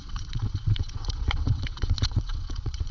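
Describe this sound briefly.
Water gurgling and sloshing close to the microphone, with a constant low rumble and many scattered sharp clicks.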